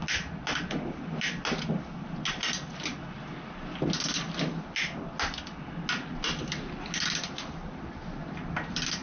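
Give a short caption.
Socket ratchet wrench clicking as the oil pump bolts are tightened: irregular sharp single clicks with a couple of short quick runs of clicks.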